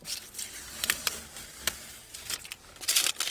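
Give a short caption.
Blue masking tape being peeled off plastic dashboard trim: a few short ripping crackles.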